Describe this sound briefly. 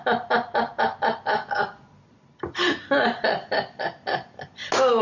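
A woman laughing in quick, rhythmic ha-ha pulses, the deliberate laughter of a laughter-yoga exercise.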